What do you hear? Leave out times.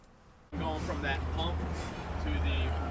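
A few faint clicks.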